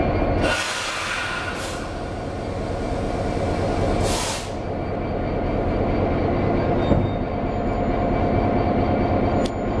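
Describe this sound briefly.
GB Railfreight Class 66 diesel-electric locomotive's EMD two-stroke V12 engine running and slowly rising in pitch as it starts away with a heavy freight train.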